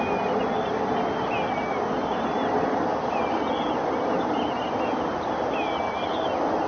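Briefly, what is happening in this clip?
A large flock of birds calling.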